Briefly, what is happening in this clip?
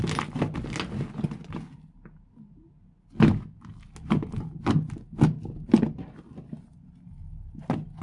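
A big batch of fluffy shaving-foam slime being squished, poked and kneaded by hand: a dense run of irregular squelches and sharp crackling pops.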